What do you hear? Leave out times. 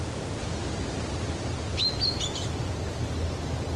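Steady wind in the trees, with small birds chirping now and then over it.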